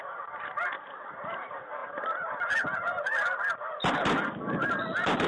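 Snow geese calling, a dense chorus of overlapping high honks. Several sudden loud noises break in from about four seconds in.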